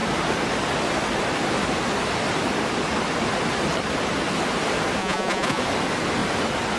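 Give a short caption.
Small waterfall pouring into a rocky pool: a steady, even rush of falling and splashing water.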